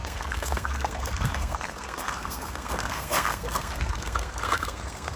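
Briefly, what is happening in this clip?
Rain falling and splashing in a dense patter of small ticks, with wind rumbling on the microphone.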